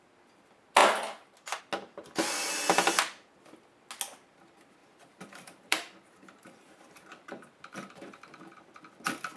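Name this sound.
electric screwdriver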